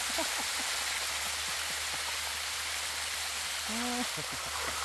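Waterfall water rushing steadily over rock. A few short pitched sounds stand out near the start, and another comes about three and a half seconds in.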